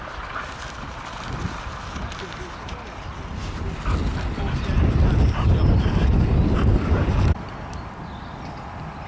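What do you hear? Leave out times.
Gundogs panting, with faint voices in the background.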